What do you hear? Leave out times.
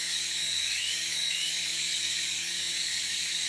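Radio-controlled model helicopter in flight: a high, drill-like whine over a steady lower rotor hum.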